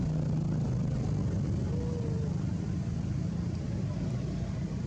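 A motor engine running steadily, a low hum under a constant haze of noise.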